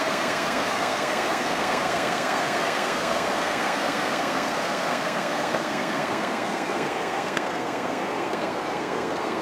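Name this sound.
river rapids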